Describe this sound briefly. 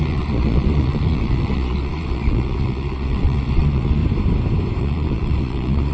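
Mahindra Yuvo Tech Plus 575 DI tractor's diesel engine running steadily, heavily mixed with wind rumbling on the microphone.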